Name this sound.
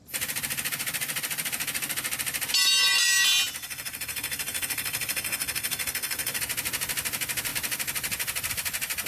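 machine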